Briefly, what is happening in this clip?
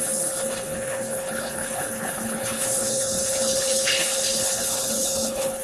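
Seat and guide machine's spindle motor running steadily, with a steady hum and a faster low pulse, while stud holes in an aluminium Fiat 124 cylinder head are drilled out for TimeSerts.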